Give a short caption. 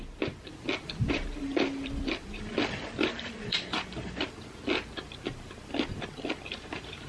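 Close-up crunching and chewing of raw green baby mango slices: crisp, sharp bites and wet chewing.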